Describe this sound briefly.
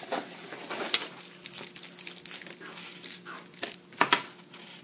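Clear plastic packaging crinkling and crackling as it is handled, with scattered sharp clicks.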